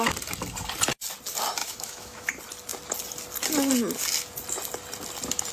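Close mouth and eating sounds, with aluminium foil crinkling around a hot baked potato as it is handled, and a short spoken syllable about three and a half seconds in.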